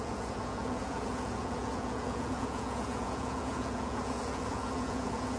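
Paddy thresher machine running steadily with a constant mechanical drone while harvested rice is fed into it.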